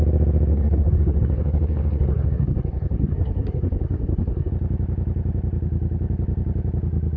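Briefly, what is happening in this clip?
2015 Yamaha MT-07's CP2 parallel-twin engine through a full race exhaust, cruising at steady revs.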